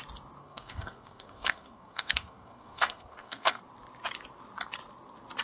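A grazing horse tearing and chewing grass: short, crisp ripping crunches at an irregular pace, about two a second, over a steady high-pitched hiss.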